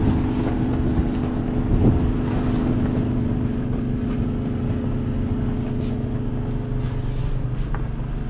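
New Holland T7.315's 6.7-litre six-cylinder diesel engine running at a steady, even pitch, heard from inside the tractor cab, with a brief knock about one and a half seconds in.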